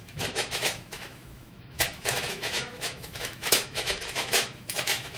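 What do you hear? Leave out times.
Plastic multi-layer speedcube being turned rapidly in the hands: a dense, irregular stream of layer clicks and clacks over a faint steady low hum.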